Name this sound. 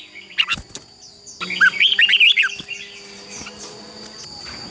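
bulbul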